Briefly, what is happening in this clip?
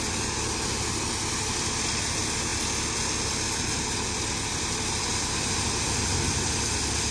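Tractor engine running steadily, driving a stationary thresher that is threshing dry chickpea plants. The result is one loud, even machine drone with no let-up.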